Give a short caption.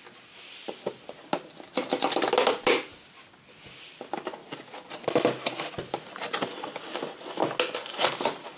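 Unboxing handling noise: a cardboard toy box being opened and its flaps bent back, plastic bags rustling, and hard plastic toy parts clicking and knocking, in irregular bursts.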